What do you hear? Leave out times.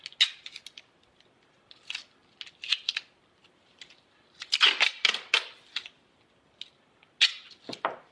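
Black adhesive tape being pulled off the roll, cut and handled.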